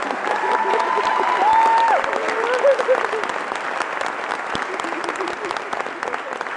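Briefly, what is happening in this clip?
An audience breaks into applause all at once.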